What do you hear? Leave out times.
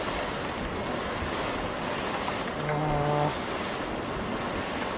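Steady rushing of wind and surging tsunami water.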